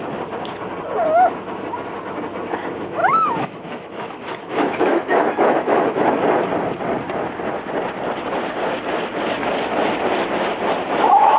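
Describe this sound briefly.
Automatic car-wash water spray and brushes rushing and slapping against the car, heard from inside the cabin.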